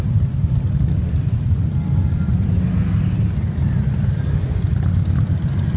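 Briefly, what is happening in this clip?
Many heavy cruiser and touring motorcycles, a trike among them, riding slowly past in a continuous column, their V-twin engines running loud and steady.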